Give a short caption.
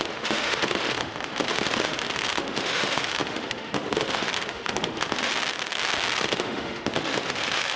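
Fireworks going off.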